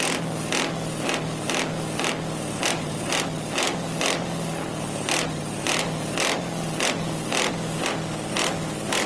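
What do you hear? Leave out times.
Scania truck's diesel engine running steadily at low revs, a constant low hum.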